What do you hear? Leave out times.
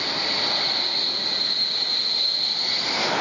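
Jet aircraft engines on a carrier flight deck: a loud, steady high-pitched turbine whine that sags and rises in pitch.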